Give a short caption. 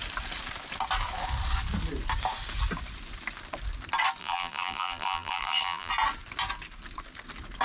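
Stirring and scraping in a cooking pan over a steady sizzling hiss.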